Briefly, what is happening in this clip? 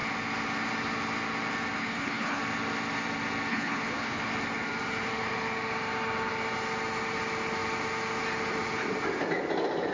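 Niigata 6L28HX six-cylinder medium-speed marine diesel engine running steadily, freshly started after a major overhaul.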